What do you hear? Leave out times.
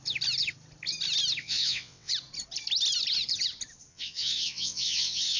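Bar-winged prinia (ciblek) singing hard: long runs of rapid, sharp high chirps broken by a few short pauses.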